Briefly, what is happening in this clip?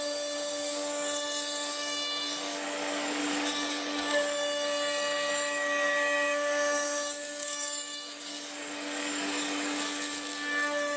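Electric router running at speed with a steady whine, milling finger joints into wood, its cutting noise rising and falling with the passes.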